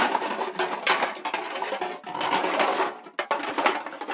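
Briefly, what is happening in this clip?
Empty metal drink cans clattering and knocking against each other in a series of dense bursts, separated by short pauses.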